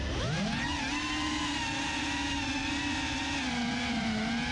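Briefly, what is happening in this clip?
FPV quadcopter's motors and propellers, heard from the drone's own camera.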